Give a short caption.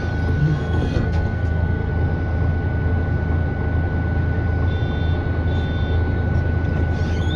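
Cabin sound of a MAN Lion's City city bus: its MAN D2066 diesel running steadily as a low rumble.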